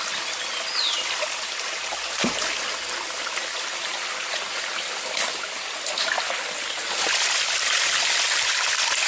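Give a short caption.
Shallow forest stream trickling over rocks, with a few sharp knocks.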